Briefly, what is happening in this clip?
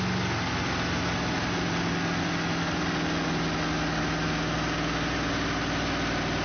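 Twin-turbo 5.3-litre LS V8 in a Chevy S10 running under load on a chassis dyno.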